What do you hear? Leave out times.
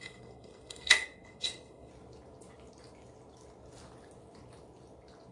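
Several cats eating wet food from bowls: scattered small wet clicks and smacks of chewing and licking.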